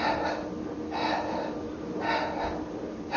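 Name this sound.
breathing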